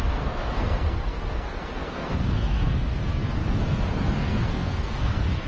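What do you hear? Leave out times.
Loud, steady rush of water pouring through a causeway's sluice gates, mixed with wind buffeting the microphone.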